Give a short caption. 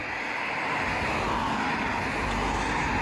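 Road traffic passing.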